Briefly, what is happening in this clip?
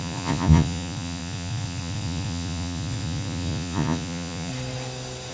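Steady low electrical hum.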